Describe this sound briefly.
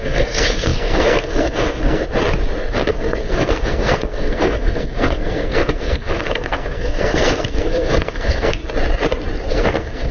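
Block ice with mixed berries, heavily coated in matcha tea powder, being bitten and chewed in big bites: a continuous run of sharp crunching and crackling as the ice breaks between the teeth.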